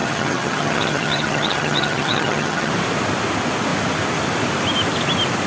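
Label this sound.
rooster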